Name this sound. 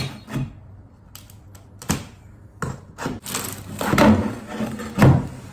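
wood knocking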